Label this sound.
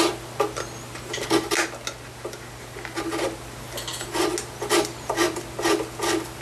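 file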